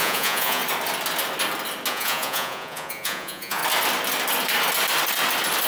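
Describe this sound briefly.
Spoons and wire set going by a motor, rattling against a rusty oil drum.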